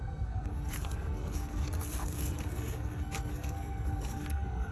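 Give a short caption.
Passenger train running, heard from inside the carriage: a steady low rumble with a constant hum.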